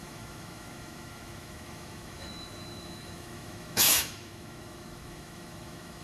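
Steady running hum of a Willemin Macodel W 408 S five-axis machining center, with one short, loud hiss of compressed air about three and a half seconds in.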